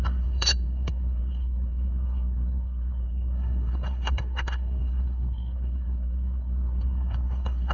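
A steady low rumble throughout, with a few sharp metal clinks of hand tools on asphalt, the loudest about half a second in as the adjustable wrench is set down, and lighter tool ticks later.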